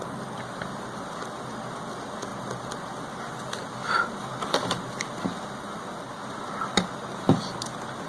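A few light clicks and taps from small hand tools touching a phone's circuit board and metal frame, scattered over a steady hiss, with the sharpest taps a little after the middle.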